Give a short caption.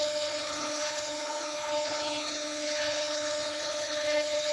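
CNC router spindle carving a relief pattern into a wooden panel: a steady whine over a constant hiss of the bit cutting wood.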